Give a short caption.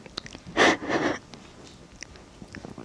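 A woman crying quietly.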